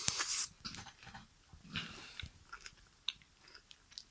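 A person chewing banana with the peel on, close to the microphone: irregular wet mouth clicks and smacks, with a short louder rush of noise at the start.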